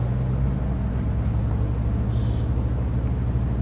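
Mastercraft 7-inch wet tile saw running with no load, a steady low hum, before the blade meets the ceramic tile. A brief faint high chirp a little past halfway.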